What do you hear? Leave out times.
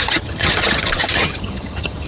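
Close-up mouth sounds of someone chewing French fries.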